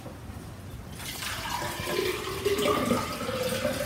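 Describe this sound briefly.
Water poured from a watering-can-style pitcher into a tall, narrow vase.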